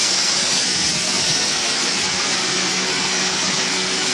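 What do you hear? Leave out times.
Steady rushing hiss of fire hoses spraying onto a large fire as it is knocked down, with a faint low hum coming and going underneath.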